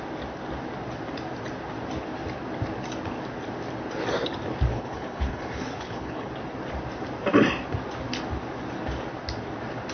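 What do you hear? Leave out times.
Two people eating rice and curry with their fingers: chewing and mouth sounds, with scattered short clicks of hands and food against the plates and a few louder smacks.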